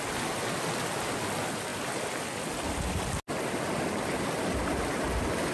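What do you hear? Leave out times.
River rapids rushing over boulders.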